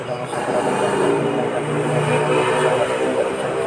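A group of men reciting dhikr together in unison, chanting with long held notes.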